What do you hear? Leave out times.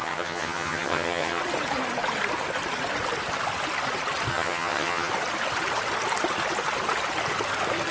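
Mountain stream rushing over rocks and boulders.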